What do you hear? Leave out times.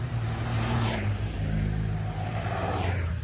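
Motorcycles riding past close by one after another, each a brief rise and fall of engine and tyre noise, over a steady low engine drone.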